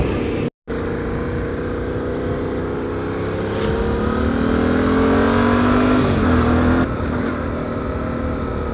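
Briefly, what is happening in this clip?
Yamaha Ténéré 700's parallel-twin engine running as the motorcycle accelerates on a gravel road.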